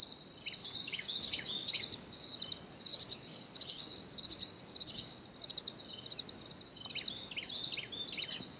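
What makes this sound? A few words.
insect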